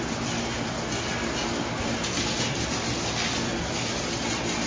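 Steady hiss of water spraying from a hose during kennel cleaning.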